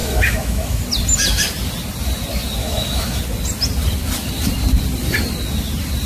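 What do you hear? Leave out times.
Low outdoor rumble with scattered short, high chirps or squeaks. A few brief rustles.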